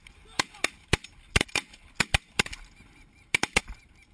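A ragged volley of about a dozen shotgun shots from several hunters firing together, in uneven clusters over about three seconds. Goose calls sound faintly underneath.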